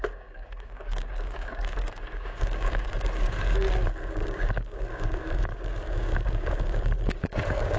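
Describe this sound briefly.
Mountain bike ridden over a dirt trail, heard from a camera clamped to the front fork: a steady low rumble of the tyres and the ride, with frequent knocks and rattles as the bike goes over bumps.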